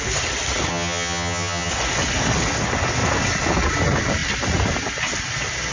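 Steady rumble and rush aboard a longline fishing boat: engine noise mixed with wind and water, swelling louder a few times.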